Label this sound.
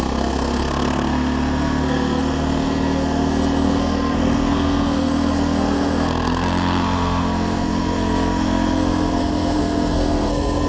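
ATV engine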